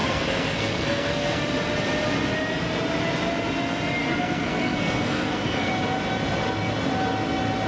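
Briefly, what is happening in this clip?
JR Freight EF510 electric locomotive hauling a freight train at low speed, with a steady rumble of wheels and running gear.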